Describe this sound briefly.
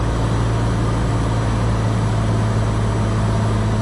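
Steady drone of a Cirrus SR20's single piston engine and propeller heard inside the cockpit, holding an even, unchanging pitch.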